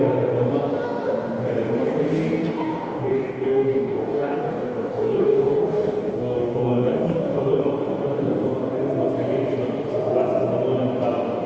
Recordist: Tamar Elene Tsertsvadze
Description: On a sunny day inside the church. Ceremony of Christening. Recorded with ZOOM H2N Handy Recorder.